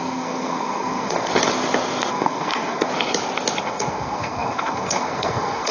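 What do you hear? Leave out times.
Pileated woodpecker chiselling into an old tree while foraging for food.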